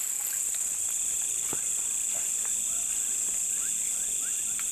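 Night insect chorus: crickets trilling steadily in a high band, with scattered faint clicks and short chirps over it.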